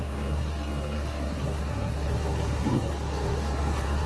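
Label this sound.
backhoe loader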